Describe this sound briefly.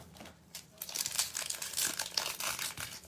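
Foil wrapper of a 2021 Prizm Baseball cello pack being torn open and crinkled by hand.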